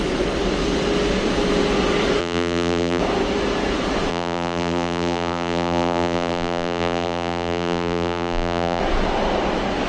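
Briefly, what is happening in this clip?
Jet airliner engines running.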